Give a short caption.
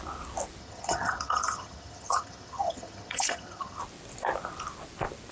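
Close-up eating sounds of a macaron.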